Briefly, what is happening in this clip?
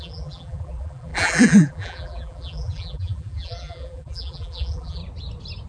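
Small birds chirping faintly and sparsely.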